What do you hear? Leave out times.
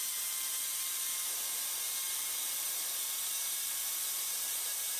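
Zipline trolley's pulley wheels running along the steel cable.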